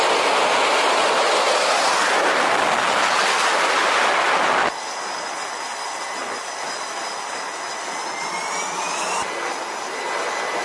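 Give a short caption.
Carrier-deck F/A-18 jet engines: a steady turbine whine with high whistling tones.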